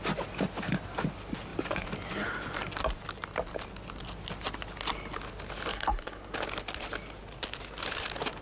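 Paper rustling and crinkling as a folded letter is opened and unfolded by hand, with two louder sharp crackles of the paper, about a third and two thirds of the way through.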